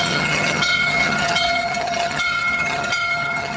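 Vintage fire engine driving past with its bell struck over and over, a steady ringing tone renewed by each strike over the low rumble of the engine.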